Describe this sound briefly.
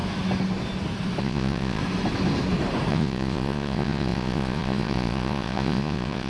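Freight train of tank cars rolling past: a steady rumble and clatter of steel wheels on rail.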